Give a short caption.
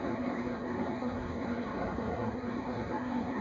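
Self-propelled swather running steadily while cutting sorghum-sudangrass, heard from inside the cab: a constant machine drone with a strong steady hum.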